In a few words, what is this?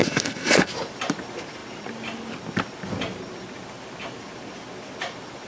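clicks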